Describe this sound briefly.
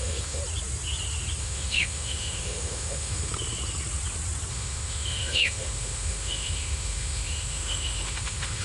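Night-time bush chorus: a steady high insect drone under repeated short chirping calls and occasional falling whistles.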